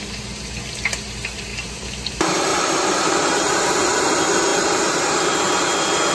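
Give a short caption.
Electric food processor running, its blade chopping onion and red bell peppers.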